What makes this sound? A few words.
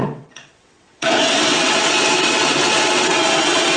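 power drill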